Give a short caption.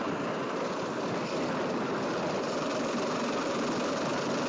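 Go-kart engine running steadily at racing speed, heard loud from on board the kart.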